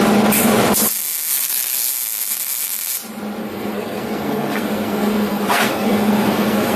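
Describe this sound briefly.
Wire-feed welder welding on steel square tubing.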